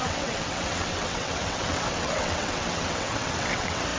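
Steady hiss of street ambience with a low rumble underneath.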